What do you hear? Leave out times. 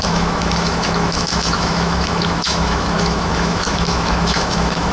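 Close-mouthed chewing of crunchy raw salad vegetables: faint, scattered crunches and mouth clicks over a faint steady low hum.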